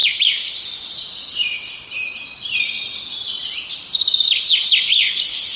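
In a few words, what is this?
bird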